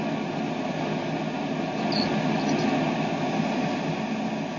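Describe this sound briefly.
Steady low background hum, with a few faint small clicks from handling the cable and plug.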